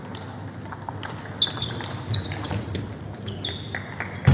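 Table tennis rally: the ball clicking off bats and table in quick succession, with several short high squeaks from shoes on the sports-hall floor in the middle and a heavy thump near the end.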